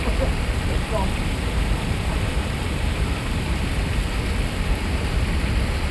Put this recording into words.
Traffic Sound, Standing estuary, The sound of water, Angler, Running sound, Bicycle through, Environmental sounds, Binaural recordings